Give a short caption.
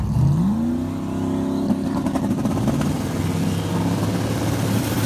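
Drag-racing car engines idling roughly.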